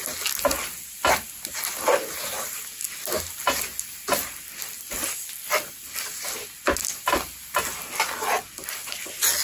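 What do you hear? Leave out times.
Wooden spatula scraping and stirring chopped peanuts through melted sugar in a nonstick frying pan.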